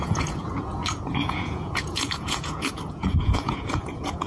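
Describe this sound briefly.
Close-miked wet chewing and lip-smacking of a mouthful of rice and chicken curry, many quick sharp clicks and soft thumps, with the squish of fingers working curry-soaked rice on the plate.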